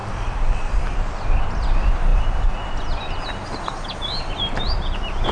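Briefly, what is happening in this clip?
Small birds chirping in short rising and falling calls, in two clusters, over a person's footsteps on asphalt and a low uneven rumble.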